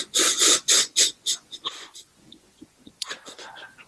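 A man's breathy laughter: a run of quick, airy laughs that dies away about one and a half seconds in, then a short, softer breathy burst about three seconds in.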